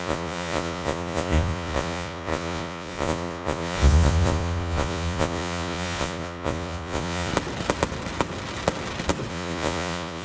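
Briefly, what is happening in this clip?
Aerial fireworks display: a dense, continuous run of crackling pops and bangs from bursting shells.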